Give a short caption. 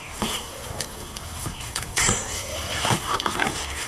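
Steel hand tools and the steel lever arms and pivot parts of a 1950s Aerite foot pump clinking and knocking against each other and the work mat as the pump's pivot is taken apart with locking pliers and a spanner. An irregular run of sharp metallic clinks, with a few longer rattling, scraping stretches.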